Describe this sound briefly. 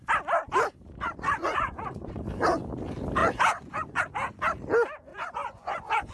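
Dogs barking and yipping during rough play, in quick runs of short, high-pitched barks with brief pauses between runs.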